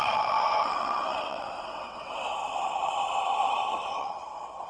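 A man's long, breathy sigh, one continuous exhale of about five seconds that fades toward the end.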